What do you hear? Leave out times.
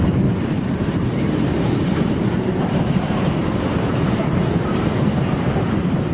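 Loaded container freight wagons passing close by: a steady rumble and clatter of wagon wheels over the rail joints.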